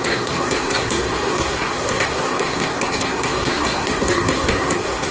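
A fork beating eggs and grated Parmesan in a ceramic bowl, clicking against the bowl about three times a second.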